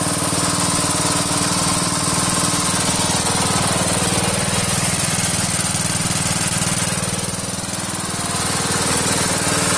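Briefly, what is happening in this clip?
Craftsman LT1000 riding mower's 16.5 hp I/C overhead-valve engine running steadily at low throttle.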